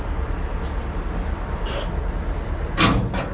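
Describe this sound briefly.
Steady low rumble of a running vehicle.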